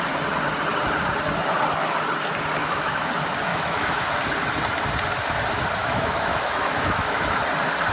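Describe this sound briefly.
Steady running noise of a 7¼-inch gauge miniature steam train hauled by a model Britannia locomotive, heard from a passenger car: wheels rolling on the track, with the locomotive working ahead.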